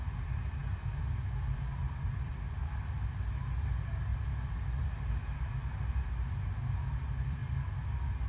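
Deep, steady rush of water pumped across the surface of an indoor artificial sheet-wave surf ride.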